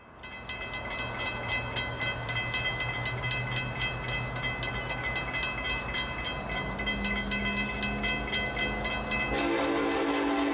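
An approaching train's locomotive horn, a Nathan K5LLA five-chime, blows a loud multi-note chord starting about nine and a half seconds in. Before it there is the low rumble of the train still out of sight and a steady rapid ringing.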